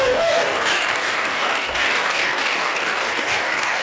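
A room of people applauding, with dense, steady clapping. It opens with one voice holding a long cheering whoop that ends about half a second in.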